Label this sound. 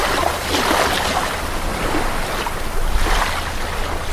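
ocean waves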